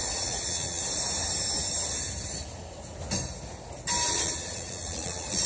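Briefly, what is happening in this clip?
Loaded coal cars rolling past, their steel wheels grinding and hissing against the rail in a steady, high wheel-friction screech over a low rolling rumble.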